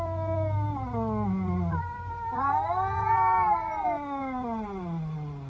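Domestic cat's fight yowl: two long drawn-out caterwauls, the first ending about one and a half seconds in, the second rising a little and then sliding steadily down in pitch.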